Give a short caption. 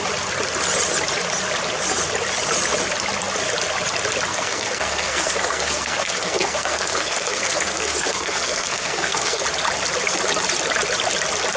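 Shallow, rocky stream trickling and babbling steadily.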